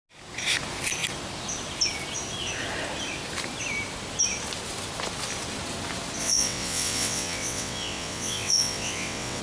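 Birds chirping: short high chirps, each falling in pitch, repeated every two seconds or so over a steady outdoor hiss, with a couple of sharp clicks about half a second in.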